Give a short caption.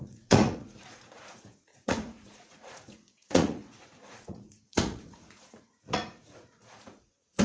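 Brioche dough being kneaded by hand in a wooden bowl.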